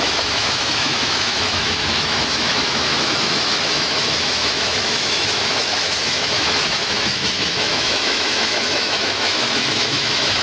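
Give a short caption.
Freight train of tank cars rolling past, a loud steady rumble and clickety-clack of wheels on rail joints.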